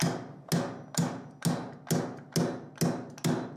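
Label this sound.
seal driver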